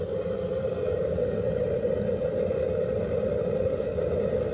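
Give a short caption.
A homemade steel barrel wood stove being loaded with firewood.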